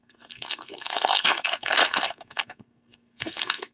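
Trading-card pack wrapper crinkling and tearing as the pack is opened: a burst of about two seconds, then a shorter crinkle near the end.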